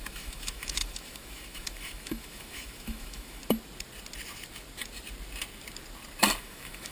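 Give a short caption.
Scattered clicks and knocks of a climber's gear and gloved hands against a pine trunk.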